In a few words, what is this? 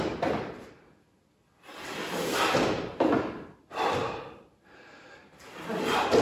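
breathing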